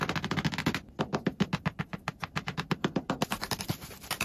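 Kitchen knife chopping boiled egg on a cutting board in rapid, even strokes, about ten a second, with a short break about a second in; the strokes thin out and grow irregular near the end.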